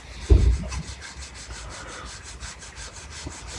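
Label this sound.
marker pen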